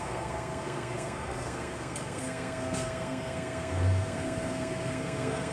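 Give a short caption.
Interior of an MTR M-train metro car at a station.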